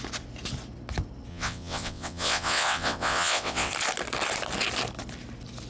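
A stack of Topps Heritage baseball cards being flipped through by hand, cardboard sliding and rubbing against cardboard in quick rustles and flicks, busier and louder from about halfway through.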